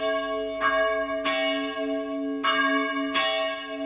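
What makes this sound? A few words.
church bell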